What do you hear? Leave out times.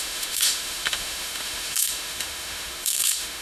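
Dry sticks snapping as firewood is broken by hand, sharp single cracks at irregular intervals.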